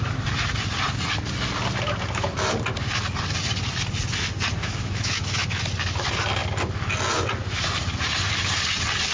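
Short hissing bursts of a sprayer misting liquid fertilizer onto melon fruit, coming every second or two over a steady low hum.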